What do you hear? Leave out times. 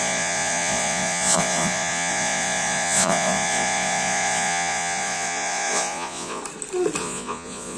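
A steady hum with two sharp knocks.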